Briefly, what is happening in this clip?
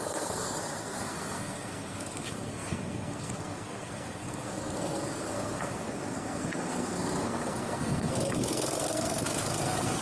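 Go-kart engines running around the track, revving up and easing off in repeated waves as karts accelerate out of corners and pass by, each surge rising in pitch.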